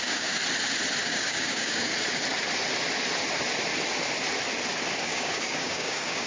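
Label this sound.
stream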